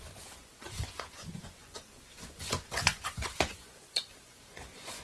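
Cardstock box blank being handled and unfolded on a work mat: scattered light paper rustles and taps, with a quick run of them about three seconds in.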